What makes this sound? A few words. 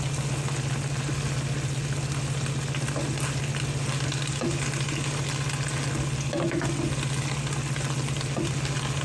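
frying pan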